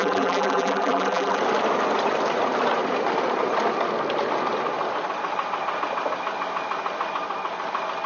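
Small narrow-gauge diesel locomotive running as it hauls a train of mine tubs, with its engine beat and the rattle of the tubs on the track. A regular knocking beat comes through in the second half, and the sound fades a little near the end.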